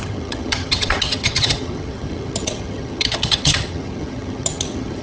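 Computer keyboard typing in short bursts of quick key clicks as a username and password are entered, with pauses between the bursts.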